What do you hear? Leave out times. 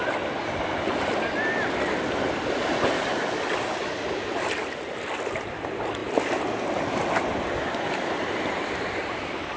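North Sea surf washing in over the shallows and lapping at the shoreline: a steady rush of water with a few brief small splashes.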